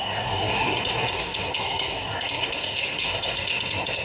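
Rapid, irregular clicking and rattling that starts about a second in and grows dense in the second half, over a steady background hum.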